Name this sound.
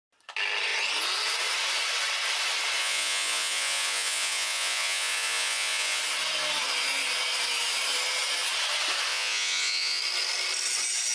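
angle grinder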